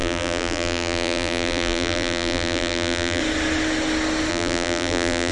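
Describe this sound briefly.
A steady mechanical hum: one constant low tone over an even hiss.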